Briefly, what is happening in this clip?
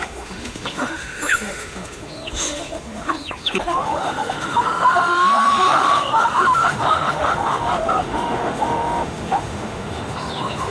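Domestic chickens clucking, several birds calling on and off in short wavering calls.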